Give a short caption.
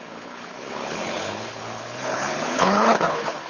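Supercar engine revving as the car accelerates away.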